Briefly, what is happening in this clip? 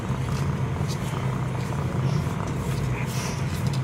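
A cat purring steadily.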